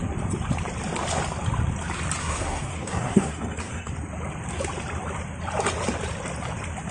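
Water splashing and sloshing in a shallow stream as a group of Komodo dragons tug at a carcass, with a short thud about three seconds in. Wind rumbles on the microphone throughout.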